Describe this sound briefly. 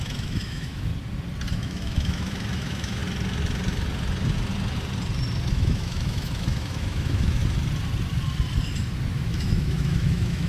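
Steady low outdoor rumble.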